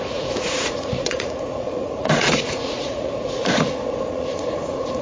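Soft rustles and light clicks as an iPad mini is lifted out of its cardboard box and set down, with the loudest handling noise about two and a half seconds in. A steady faint hum lies underneath.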